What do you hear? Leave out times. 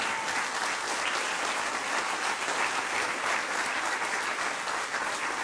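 Audience applauding, a dense steady clapping of many hands that keeps up throughout.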